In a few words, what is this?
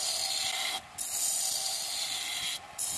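wood lathe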